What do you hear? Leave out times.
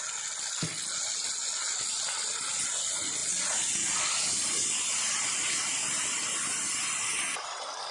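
Capsicum and onion sizzling in hot oil in a kadai while a metal spatula stirs and scrapes them.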